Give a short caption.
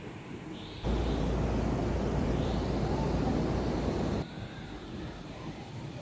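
Shallow rocky river rushing over stones and boulders.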